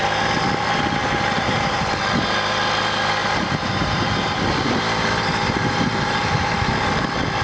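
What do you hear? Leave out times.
Stock 1978 JCPenney Pinto moped's small two-stroke engine running steadily under way, its pitch shifting slightly now and then, with frequent short knocks and rattles as the moped jolts over a rough trail.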